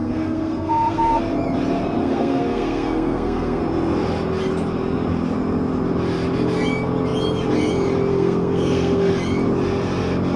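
Electric tram running on its rails: steady wheel and running noise with the whine of the traction motors, a tone rising slowly in the first few seconds as it picks up speed. Two short high beeps sound about a second in.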